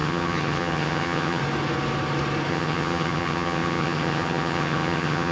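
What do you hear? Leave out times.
Tractor engine running steadily at an unchanging speed, a constant low hum.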